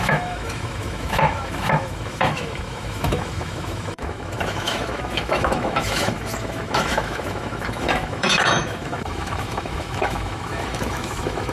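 Kitchen utensil sounds: a few sharp clacks of a utensil against a frying pan, then a knife cutting carrot on a wooden chopping board in short clusters of knocks, the loudest a clattery burst about two-thirds of the way through.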